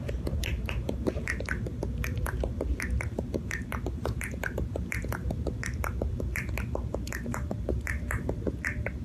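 Quick marker strokes on paper while colouring in, heard as a run of short, sharp ticks, about three or four a second and unevenly spaced.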